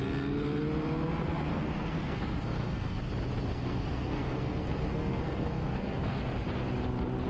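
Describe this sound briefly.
Motorcycle engine heard from the rider's seat, pulling through the gears: its pitch climbs and drops again several times as it shifts. A steady rush of wind noise runs underneath.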